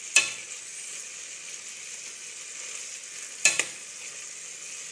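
Shredded chicken sizzling in an ají amarillo and garlic base in a pot as it is stirred with a metal spoon. There is a steady frying hiss, and the spoon clinks sharply against the pot twice, near the start and again about three and a half seconds in.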